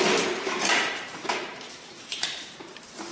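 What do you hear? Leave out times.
Irregular clicks, taps and light knocks of small plastic and metal parts of a scooter twist-throttle being handled and fitted together, with a hex key working in the throttle housing.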